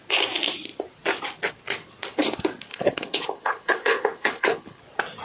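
Handling noise from a phone being moved about in the hand: a quick, irregular run of soft clicks, taps and scrapes, several a second.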